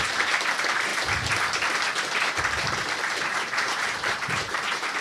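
Audience applauding, a steady sustained round of clapping.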